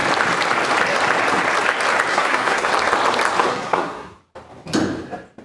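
Audience applauding, a dense patter of many hands clapping that dies away after about four seconds.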